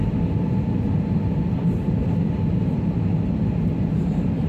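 Steady cabin noise inside an Airbus A320 descending to land: a low, even rumble of engines and rushing air.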